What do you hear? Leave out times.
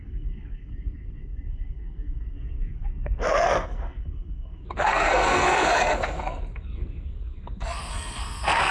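Toy RC rock crawler's electric drive motor and gearbox whining in about ten bursts as the throttle is pressed and let off.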